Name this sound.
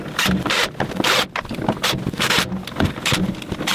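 drill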